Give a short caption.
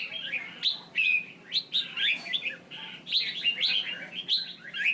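Female red-whiskered bulbul giving rapid, chattering calls in short repeated phrases.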